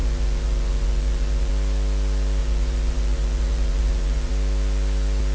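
Steady electrical mains hum with a buzzy edge from the amplified signal chain of an electric harp, the strings not yet played.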